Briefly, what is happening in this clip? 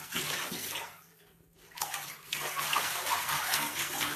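Shallow bathwater splashing and sloshing as a Samoyed puppy paws and wades in the tub: a few short bouts.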